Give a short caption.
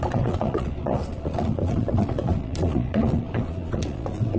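Wooden spatula stirring thick batter in a glass mixing bowl.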